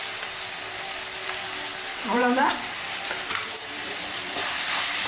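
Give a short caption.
Chopped onions and tomatoes frying in oil in an aluminium kadai.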